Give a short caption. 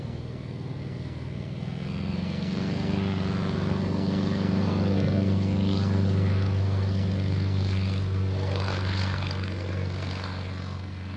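Yak-52's nine-cylinder radial engine and propeller running.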